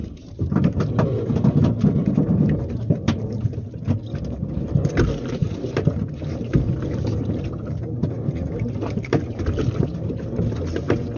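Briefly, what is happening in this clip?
Handline being hauled hand over hand aboard a small wooden fishing boat: scattered knocks and taps against the boat over a steady low rumble.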